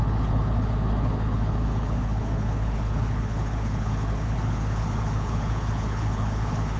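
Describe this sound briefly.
1993 Janitrol 3.5-ton heat pump outdoor unit running in cooling mode: the compressor and condenser fan run steadily, with a low hum and a rush of air.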